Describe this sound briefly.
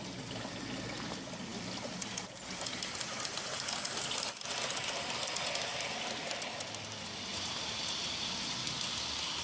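G-scale model steam locomotive and passenger car running on garden railway track: a steady rattle of small wheels on the rails.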